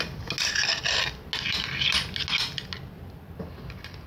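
Light clicks and scraping against a bowl as slime is mixed and pulled by hand. The sounds die away about two and a half seconds in.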